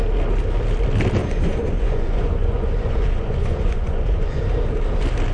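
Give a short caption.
Bicycle rolling along a gravel track: steady tyre noise and rumble with a few brief rattles, and wind buffeting the microphone.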